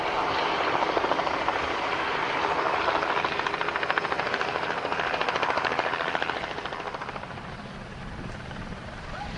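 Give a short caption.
Aircraft turbine engine running at close range.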